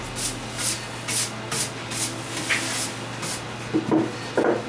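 Cloth wiped briskly back and forth over a wooden workbench top, about two swishing strokes a second. Near the end, two louder wooden knocks as the wooden jointer plane is handled on the bench.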